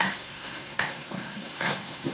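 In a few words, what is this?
wok spatula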